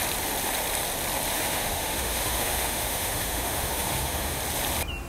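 Garden fountain's single vertical jet splashing back into its stone basin: a steady hiss of falling water that cuts off suddenly near the end, followed by a brief chirp.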